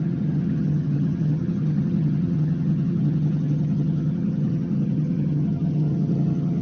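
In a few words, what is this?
car engine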